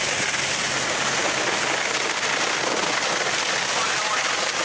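Fire hose nozzle putting a strong water stream onto a burning house: a loud, steady hiss of rushing and splashing water, with a faint low hum underneath.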